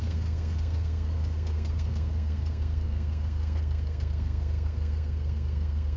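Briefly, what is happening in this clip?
Cessna A152 Aerobat's four-cylinder Lycoming O-235 engine idling while the plane taxis, heard from inside the cockpit as a steady low drone.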